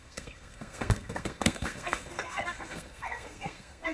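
A ball being kicked about by children on packed earth: two sharp knocks a little over a second in, about half a second apart, with children's voices calling.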